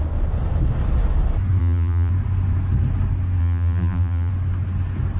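Road and engine noise inside a moving Hyundai car's cabin at highway speed. About one and a half seconds in, the rumble gives way to a steadier low hum.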